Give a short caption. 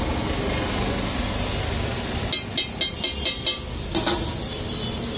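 Onion and grated tomato sizzling in oil on a large flat iron griddle, with several runs of quick clinks as a long metal spatula blade chops and scrapes against the griddle.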